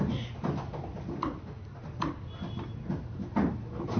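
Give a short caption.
Meat cleaver chopping chicken on a wooden butcher's block.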